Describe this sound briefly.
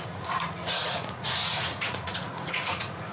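Eating noises at a table.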